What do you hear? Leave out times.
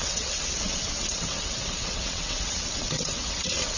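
Battered cauliflower florets deep-frying in hot oil with a steady sizzle. A metal slotted spatula stirs them, scraping and clinking against the pan several times.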